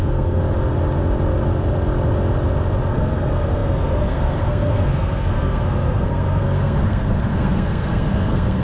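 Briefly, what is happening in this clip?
Motorcycle engine running steadily while riding, its hum laid over a dense, constant low rumble of wind and road noise on the camera microphone.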